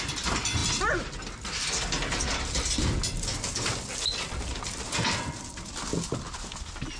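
A dog-like canine whining, with a short wavering whine about half a second in, over a steady noisy background.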